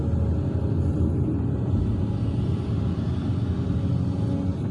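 Hydraulic excavator's diesel engine running under load with a steady low rumble as the bucket swings and dumps soil.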